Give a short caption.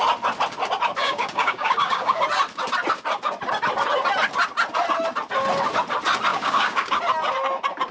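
Chickens clucking quietly.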